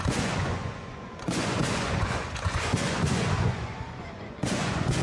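Aerial firework shells bursting in a display, each sudden bang followed by a long rumbling, crackling tail. A fresh burst comes about one and a half seconds in and another near the end.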